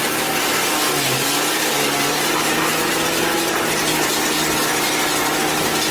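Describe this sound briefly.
Water spraying from a garden hose onto a steel wire dog crate and the concrete under it, a steady hiss with a low hum that wavers slowly up and down in pitch.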